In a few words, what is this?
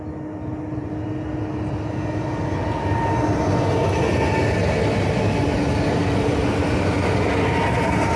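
electric train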